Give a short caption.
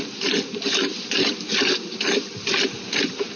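A cow being milked by hand.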